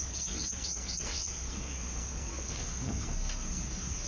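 A small bird calling a quick run of about seven short, high, rising chirps, about four a second, which stops about one and a half seconds in. After that only faint outdoor quiet with a few soft clicks.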